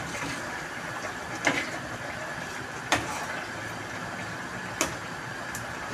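Metal spoon clicking lightly against a stainless steel frying pan while stirring a simmering coconut-milk stew, about five faint clicks roughly every one and a half seconds over a steady low hiss.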